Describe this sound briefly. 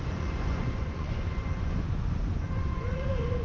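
Wind rush buffeting the microphone of a moving bicycle's camera, over the steady hiss of bicycle tyres spraying through water on a rain-soaked road.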